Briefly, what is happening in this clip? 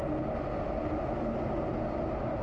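Singapore MRT Downtown Line train running through a tunnel, heard inside the carriage: a steady, loud rumble of wheels and running gear.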